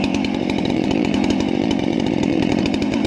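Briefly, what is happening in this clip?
Gas chainsaw: two short bursts.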